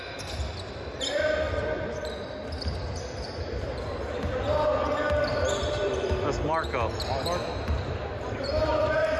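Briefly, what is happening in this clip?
A basketball bouncing repeatedly on a hardwood gym floor during play, with voices echoing around a large indoor hall.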